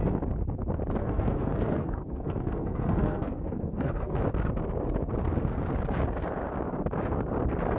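Wind buffeting the microphone: a loud, uneven rumbling noise.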